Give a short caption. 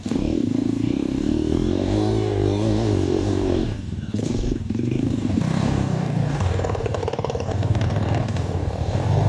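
Dirt bike engine heard close up, revving up and down hard as the bike climbs and drops over dirt mounds, its pitch rising and falling many times.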